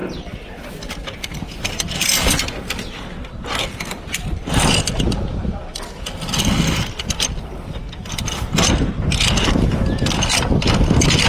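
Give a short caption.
Metal clinking and rattling of safety gear, carabiners and pulley hardware on a rope course, as a series of separate clicks and knocks.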